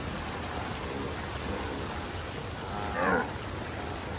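A wildebeest grunt gives one short call about three seconds in, over steady background noise.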